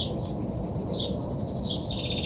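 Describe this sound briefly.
Small songbirds chirping.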